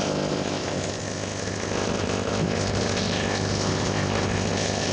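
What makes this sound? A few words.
go-kart engine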